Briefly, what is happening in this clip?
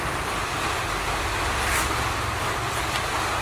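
Steady rushing noise throughout.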